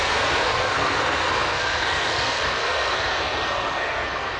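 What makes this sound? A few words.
jet engine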